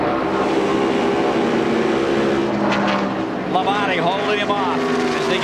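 NASCAR Winston Cup stock car's V8 engine running at racing speed, heard from the in-car camera as a steady drone. A man's voice comes in about three and a half seconds in.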